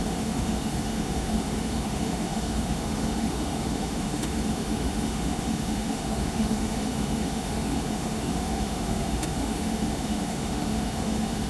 Sound effects > Objects / House appliances
canon pixma print regular
Recording of a Canon Pixma TS3720 all-in-one printer. To get this recording, the microphones were placed inside the edge of the printer. Then we set the printer off. Do not attempt this yourself without an expert assisting you, as I had a printers expert with me when setting this up.
work, ASMR, nostalgia